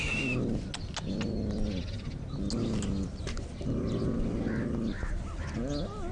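Puppies play-fighting, giving short, low growling and whining calls about once a second, with a whine that rises and falls near the end. A brief high chirp comes at the start, and light sharp clicks run throughout.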